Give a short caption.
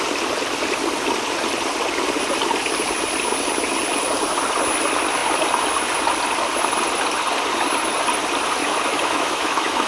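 Small forest stream flowing steadily, an even rush of water. A thin, high, steady tone sits above it and grows stronger and weaker in places.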